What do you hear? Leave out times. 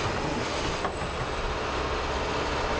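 Kobelco SK210LC excavator working.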